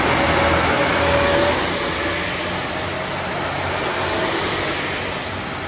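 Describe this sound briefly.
JR Shikoku 2700 series diesel express train pulling out and passing close by. Its engines run under power with a steady whine over wheel and rail noise.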